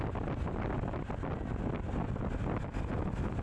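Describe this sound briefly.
Wind buffeting the microphone of a motor scooter being ridden at road speed, a steady rushing noise with the ride's engine and road noise mixed in beneath.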